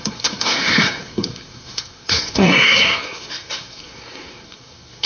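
A small hand tool clicks and scrapes against the rusted bleeder fitting of a drum brake wheel cylinder as it is worked loose, with a few sharp metal ticks; the fitting's head is stripped. A short breathy sound comes about two and a half seconds in.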